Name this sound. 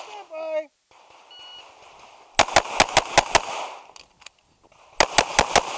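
pistol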